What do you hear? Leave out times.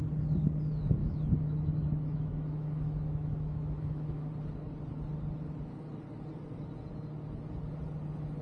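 A steady engine drone, with a low rumble beneath it.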